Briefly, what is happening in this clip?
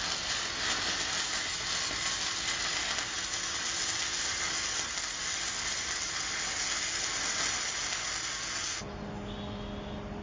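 Electric arc welding on a metal leg of a square-tubing frame.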